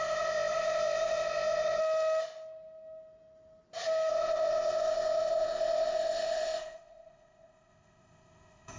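Steam locomotive whistle blown in two long, steady blasts with a hiss of escaping steam, the second starting about a second and a half after the first ends and a faint whistle tone lingering between them. Near the end another loud pitched tone begins.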